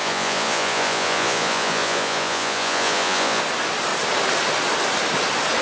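Steady, even hiss of falling water, like light rain or a fountain, with no calls from the monkeys.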